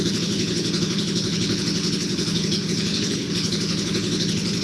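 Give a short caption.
Motorcycle engine idling steadily.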